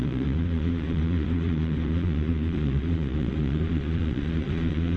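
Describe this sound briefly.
John Deere self-propelled forage harvester chopping maize under full load: a steady, heavy drone of the big engine and machinery with a low rumble.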